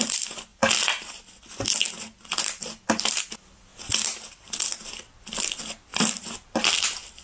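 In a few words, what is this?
slime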